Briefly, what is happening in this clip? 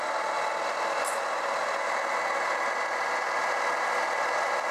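Metal-working lathe running steadily under power, its gearing giving a steady multi-tone whine as the chuck spins a disc for a cut.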